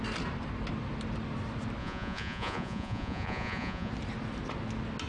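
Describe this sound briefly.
Sharp metal clicks and clinks, about six, scattered unevenly, as a rear drum brake shoe and its spring hardware on a 2005 Chevy Silverado are worked into place with bent needle-nose pliers. A steady low hum runs underneath.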